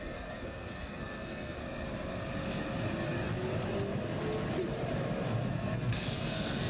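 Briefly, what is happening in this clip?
Siemens-Duewag Supertram accelerating past at a platform.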